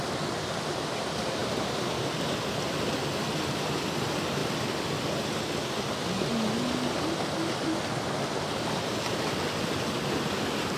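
Steady rushing of a small waterfall spilling over rocks into a natural pool.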